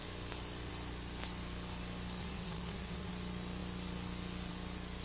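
Cricket chirping steadily, a high trill pulsing about twice a second, over a low steady hum.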